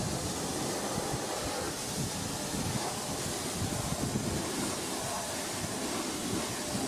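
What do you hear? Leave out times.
Pressure washer spraying a steady jet of water onto a muddy car, a continuous hiss with the water spattering off the bodywork.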